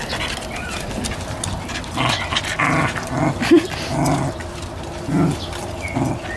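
Dogs play-fighting: short low play growls and grunts with panting, and one short yelp about three and a half seconds in.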